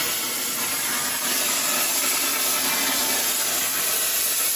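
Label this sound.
plasma cutter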